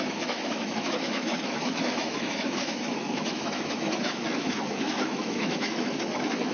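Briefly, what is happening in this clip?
JCB backhoe loader's diesel engine running with a dense, steady noise.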